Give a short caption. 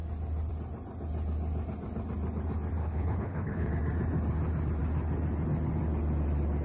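Passenger train running past on the rails.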